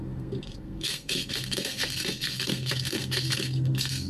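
Rapid clicking and rattling of BBs being thumbed out of an airsoft gas blowback rifle magazine's feed lips, starting about half a second in and lasting about three seconds.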